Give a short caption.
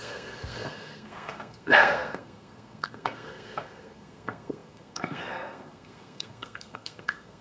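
A man sniffling into a tissue and breathing in long, wheezy breaths.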